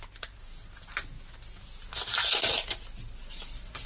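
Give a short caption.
Protective plastic film being peeled off the back of a new smartphone.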